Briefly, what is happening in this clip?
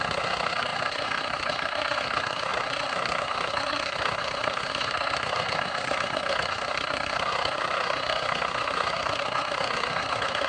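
Four-cylinder 273 diesel engine from a New Holland TS100A tractor, out of the tractor and running steadily, holding about 55 to 60 psi of oil pressure.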